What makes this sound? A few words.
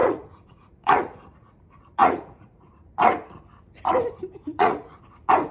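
dog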